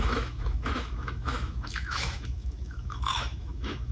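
Flamin' Hot Cheetos being crunched and chewed close to the microphone: a run of irregular crisp crunches, the loudest a little after three seconds in.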